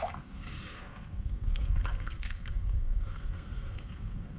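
A channel catfish splashing and water dripping as it is lifted out of the river by hand, with a few small splashes about two seconds in, over a steady low rumble.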